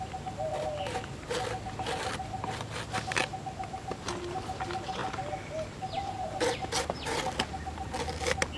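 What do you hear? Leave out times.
Banana flower core being grated by hand on the serrated edge of a boti blade: a quick, uneven run of short scraping strokes. Behind it chickens and other birds call, one giving a fast pulsing call over and over.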